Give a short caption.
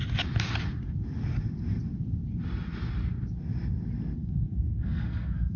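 Low steady rumble of water and wind on a GoPro held at the sea surface.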